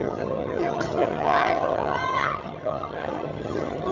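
Spectators at a live wrestling match chattering, with individual shouts, and a single sharp smack about a second in.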